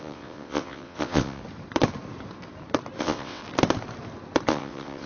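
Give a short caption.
Aerial fireworks shells bursting in a continuous barrage.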